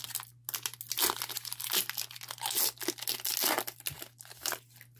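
Foil wrapper of a Pokémon trading card booster pack being torn open and crinkled by hand, in a series of sharp rustling tears.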